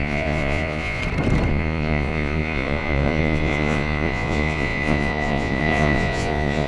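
Jet engine noise from a Mitsubishi F-2 fighter's single General Electric F110 turbofan as it rolls out after landing with its drag chute out: a steady rumble with a high turbine whine that slowly falls in pitch.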